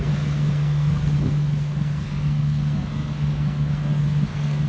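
Motorboat engine out on the water running with a steady low drone, over the wash of waves breaking on the beach.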